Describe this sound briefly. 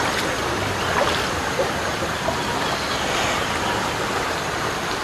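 Shallow river running over stones: a steady rush of flowing water.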